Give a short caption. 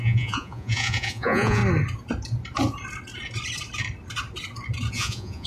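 Takeout food containers and utensils being handled: a run of clicks, taps and rustles.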